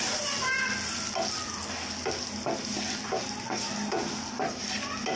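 Wooden spatula stirring sliced onions, dried red chillies and bay leaves in sizzling mustard oil in a frying pan: a steady sizzle with sharp scrapes and knocks of the spatula against the pan, about twice a second from a second or so in.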